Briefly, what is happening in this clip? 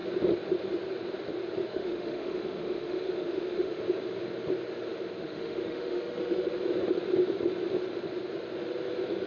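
A car being driven, heard from inside the cabin: a steady drone of engine and tyre noise.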